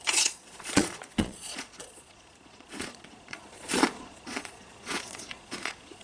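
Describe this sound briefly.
A big mouthful of birthday-cake-flavoured popcorn being chewed.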